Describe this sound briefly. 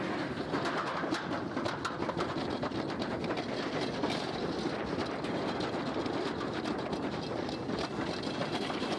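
A toboggan sled running fast down a metal slide trough: a loud, steady rolling rumble with a dense, rapid rattle of the sled against the metal.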